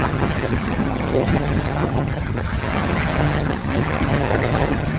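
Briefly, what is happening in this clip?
Water rushing and splashing along the hull of a Supernova sailing dinghy under way, with wind rumbling on the microphone.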